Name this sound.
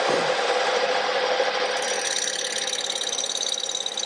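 lathe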